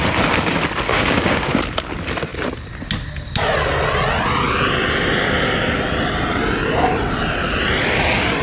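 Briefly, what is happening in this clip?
Scraping and clicking as charcoal briquettes are shifted about with tongs.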